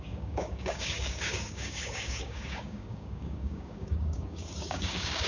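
Kinetic sand and plastic toys being rubbed and scraped: a crumbly hissing scrape in short patches, then a louder, longer rubbing hiss near the end.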